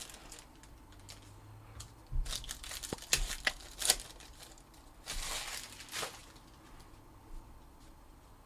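Foil trading-card pack wrappers being torn open and crinkled by hand: scattered sharp crackles over the first few seconds, a longer crinkle about five to six seconds in, then faint.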